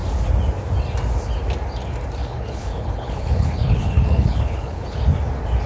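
Birds chirping faintly and sparsely over a low, uneven rumble, with a few light knocks.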